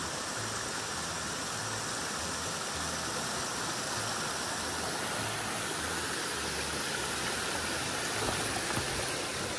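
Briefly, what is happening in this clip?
Steady rush of a small mountain stream running over rocks.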